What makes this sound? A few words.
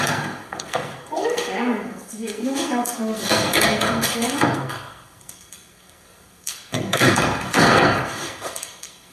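workshop knocks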